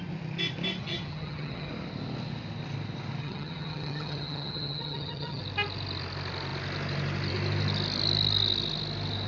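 Motor vehicle running with a steady low hum and a steady high whine, with three quick horn beeps about a second in.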